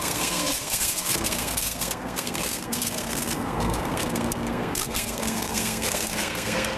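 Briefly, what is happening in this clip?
Busy street-market background noise, with frequent short crackles and clicks over a low steady hum.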